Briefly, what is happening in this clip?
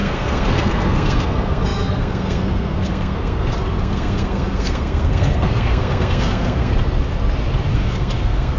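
Steady low rumble of street noise heard from a moving bicycle, with traffic and wind.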